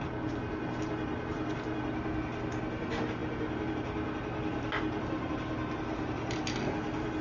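Steady room hum, like a fan or air-conditioning unit running, with a few faint clicks, the sharpest about four and a half seconds in.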